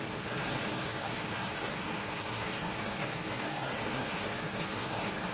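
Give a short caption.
Diesel engine of a combined round baler and bale wrapper running steadily under the clatter of the machine.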